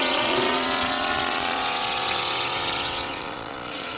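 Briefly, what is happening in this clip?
Combustion engine of a 1:6 scale model Arado 196 airplane in flight, a steady propeller drone.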